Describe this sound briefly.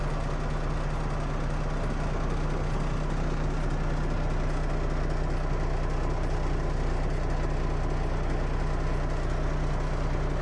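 Cummins ISC straight-six diesel of a Kenworth T300 truck idling steadily, heard from inside the cab.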